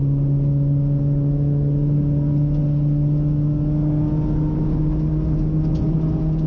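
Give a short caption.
Ford Puma rally car's engine heard from inside the cabin, pulling hard with the pitch climbing slowly.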